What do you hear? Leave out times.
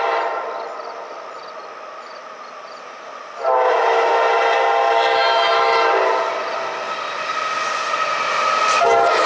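Air horn of a CSX freight train's lead locomotive, a GE AC44CW, sounding a crossing warning in separate blasts of several tones together.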